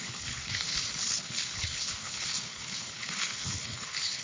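Meat sizzling on a grill grate over an open wood campfire, with the fire crackling and hissing steadily.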